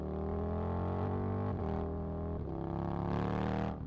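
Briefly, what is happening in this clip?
KTM 1290 Super Duke R's V-twin running through an Austin Racing V3 150 mm exhaust, revving up and easing off repeatedly as the bike rides through traffic.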